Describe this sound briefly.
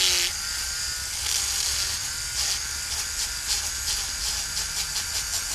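12-volt electric fish scaler running with a steady high buzz as its spinning head scrapes the scales off a fish.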